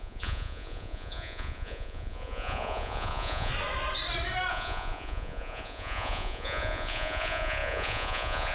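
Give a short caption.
Basketball game ambience in a large gym: a ball bouncing on the hardwood court again and again, with shouts and chatter from players and spectators echoing through the hall.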